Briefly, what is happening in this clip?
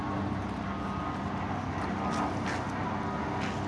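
FDNY fireboat's engines running steadily across the water: a constant low hum over an even wash of noise.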